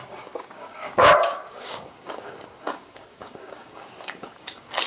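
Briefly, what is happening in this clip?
Close-up eating sounds: a man chewing boiled pork stomach and intestine picked up by hand, with many small wet mouth clicks and smacks.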